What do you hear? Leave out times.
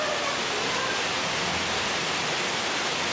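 Steady rush of a waterfall pouring into a pool, with a few short distant shouts from swimmers.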